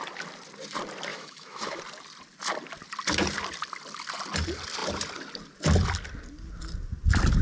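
A fish held at the surface beside an aluminium boat thrashes, throwing up splashes of water, with irregular knocks and several heavy thumps; the loudest come about five and a half seconds in and again shortly before the end.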